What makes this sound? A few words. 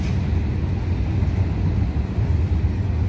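freight train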